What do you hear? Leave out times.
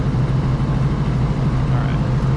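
Schweizer 269C-1 helicopter's four-cylinder Lycoming piston engine running steadily just after start-up, a constant low drone.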